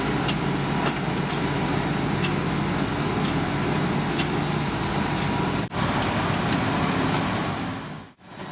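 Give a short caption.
Heavy diesel machinery running steadily under load: a Doppstadt DW-3060 slow-speed shredder and a Hitachi ZX250-3 crawler excavator breaking up tree stumps.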